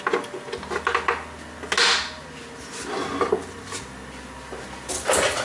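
Scattered light clicks and knocks of hands handling a ventilator prototype: a power cable connector pushed onto its circuit board, then the plywood mounting board gripped and shifted.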